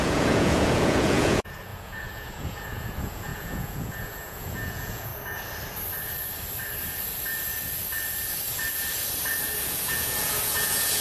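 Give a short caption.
Autorack freight cars rolling past.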